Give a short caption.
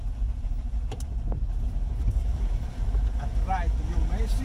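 Small vintage Fiat car's engine running as the car drives slowly, heard from inside the cabin as a steady low rumble.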